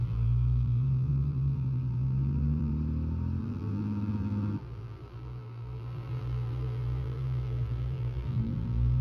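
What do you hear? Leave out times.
Diesel engines of a dump truck and a Komatsu crawler bulldozer running steadily.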